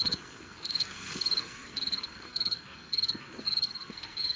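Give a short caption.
A cricket chirping steadily.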